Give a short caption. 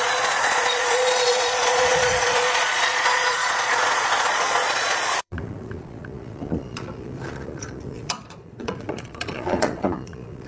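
Handheld router running and cutting a recess into sycamore along a clamped template guide: a steady high whine over the cutting noise.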